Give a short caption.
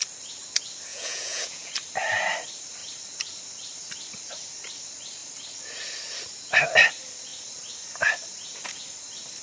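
Forest insects chirping in a steady, rhythmic high-pitched trill, with scattered sharp knocks and clicks and a few brief rustles or scrapes over it.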